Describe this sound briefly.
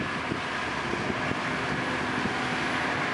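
Large diesel tractor pulling a disc harrow across a field, its steady engine drone growing louder as it approaches.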